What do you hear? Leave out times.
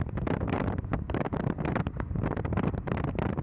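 Road and wind noise inside a moving Chrysler PT Cruiser, with a rough, irregular scraping from the passenger-side wheel, its cause not yet found.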